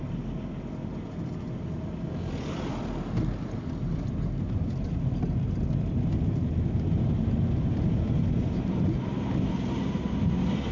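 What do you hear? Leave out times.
A moving car's engine and tyre road noise as a steady low rumble.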